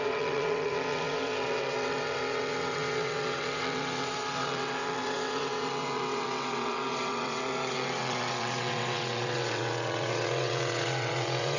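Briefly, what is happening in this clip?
A pro stock mini truck's modified engine in a truck pull.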